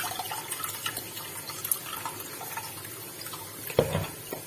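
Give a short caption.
Rinse water being tipped out of a bowl of red lentils, rice and bulgur into a kitchen sink, with a hand swishing the wet grains.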